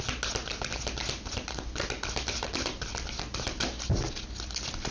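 A deck of oracle cards being shuffled by hand: a quick, irregular run of soft card flicks and clicks, with one dull thump a little past two-thirds of the way through.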